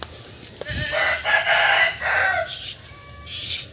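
A rooster crowing once, a single call of about a second and a half, followed near the end by a shorter, fainter, higher call.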